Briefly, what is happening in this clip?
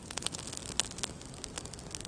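Small kindling flames in pine needles and thin twigs crackling, with irregular sharp snaps and pops over a steady hiss; the damp kindling never catches into a proper campfire.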